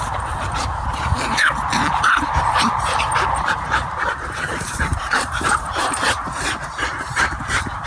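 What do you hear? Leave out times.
Dogs play-wrestling, with short, sharp yips and whines scattered throughout.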